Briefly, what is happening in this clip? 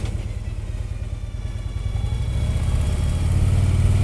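Motorcycle engine running steadily at low revs while riding.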